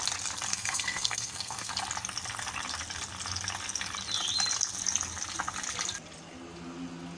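Bread-cone samosa deep-frying in hot oil: a steady sizzle thick with fine crackling. The sizzle drops off suddenly about six seconds in, leaving a quieter hiss.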